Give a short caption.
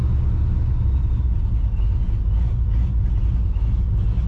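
The cammed, Procharger-supercharged 5.4 2V V8 of a 1999 Mustang GT running at low speed, heard from inside the cabin: a steady low rumble with a couple of brief swells of throttle.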